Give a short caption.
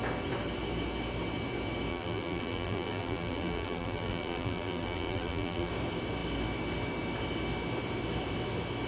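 Steady low mechanical hum of room machinery.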